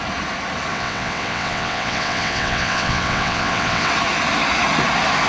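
LNER A4 Pacific steam locomotive No. 60007 drawing in tender-first, a steady rushing noise that grows louder as it approaches.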